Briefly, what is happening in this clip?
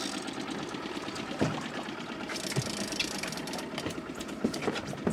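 Boat outboard motor running steadily at low speed.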